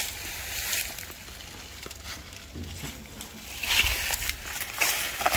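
Leaves and cucumber vines rustling and brushing as a person moves through the patch to harvest, over a steady low rumble. The louder brushes come about four and five and a half seconds in.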